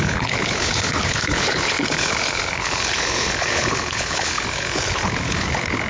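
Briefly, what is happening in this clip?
Footsteps and crackling rustle of grass as someone walks through tall grass, with many short crisp clicks throughout over a steady high drone.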